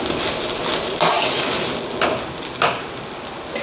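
A steel slotted spatula stirring and scraping thick rava kesari in a stainless steel pan, the mixture cooked to the stage where it leaves the sides of the pan. There is a sharp clink of metal on the pan about a second in and two lighter taps later, and the scraping fades toward the end.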